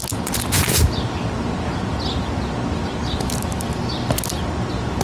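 Scattered light clicks and knocks over quiet room tone, the loudest about a second in, with a few faint high chirps.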